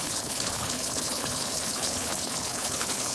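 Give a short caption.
Pork caldereta stew simmering in its pot: a steady sizzling and bubbling of the tomato sauce.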